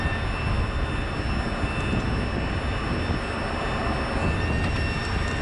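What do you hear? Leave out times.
John Deere 6R 215 tractor running steadily under load while pulling a no-till drill.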